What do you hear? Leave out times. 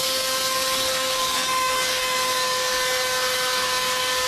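CNC router spindle motor whining at a steady high pitch.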